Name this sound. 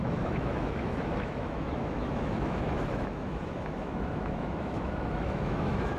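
jet airliner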